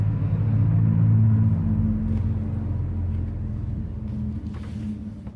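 A low steady rumble with a droning hum that starts abruptly, swells to its loudest about one and a half seconds in, then slowly fades.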